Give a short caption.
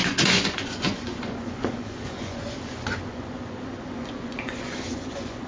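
Kitchen handling clatter.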